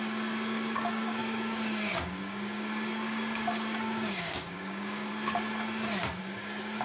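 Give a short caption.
Electric centrifugal juicer grating apples.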